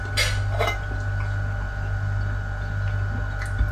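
Metal fork clicking against a dinner plate twice, then once more lightly near the end, all faint over a steady low hum.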